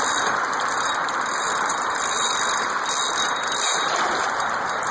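Flowing river water, a steady even rush.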